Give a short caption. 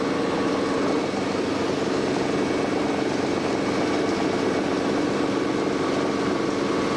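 Helicopter engine and rotor running steadily in flight, heard on board as a constant drone with a steady hum.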